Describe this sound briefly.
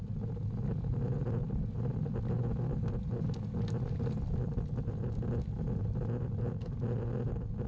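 Steady low rumble of wind and road vibration picked up by a camera mounted on a road bicycle as it climbs, with scattered faint ticks from the tyres and bike over the tarmac.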